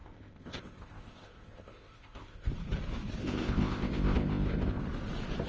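Mountain bike rolling fast down a steep dirt drop, with wind buffeting the microphone and the tyres rumbling on the ground. The rumble builds about two and a half seconds in and dies down near the end as the bike comes to a hard stop. There is a single sharp click about half a second in.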